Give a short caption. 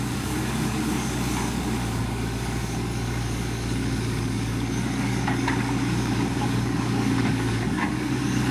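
CAT 312C excavator's diesel engine running steadily.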